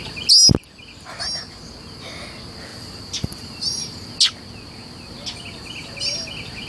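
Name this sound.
bird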